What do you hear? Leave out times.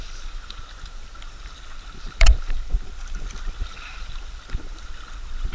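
Kayak paddling on a lake: the blades dipping and drawing through the water with small splashes and drips, and water lapping at the hull over a low steady rumble.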